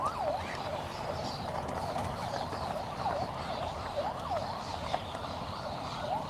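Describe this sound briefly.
An emergency vehicle's siren sounding a slow rising and falling wail.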